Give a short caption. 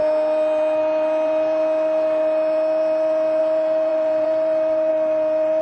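A football commentator's goal call.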